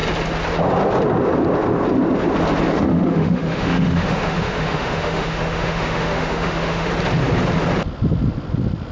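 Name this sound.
thunder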